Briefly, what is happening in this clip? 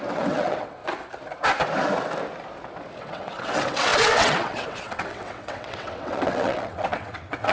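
Skateboard wheels rolling on the concrete of an empty swimming pool, the rolling noise swelling and fading as the rider carves up and down the walls, with a few sharp knocks from the board.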